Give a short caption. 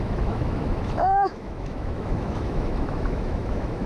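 Shallow mountain stream rushing over rocks, a steady wash of water.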